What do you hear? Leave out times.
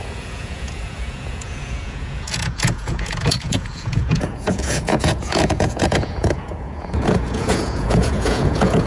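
Plastic clicks, snaps and rattles of a car's dome light and overhead console being unclipped from its metal clips and lowered from the headliner.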